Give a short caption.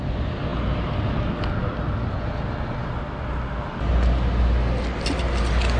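Road traffic going by.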